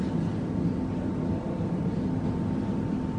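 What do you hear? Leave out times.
Steady low rumble of indoor gallery ambience.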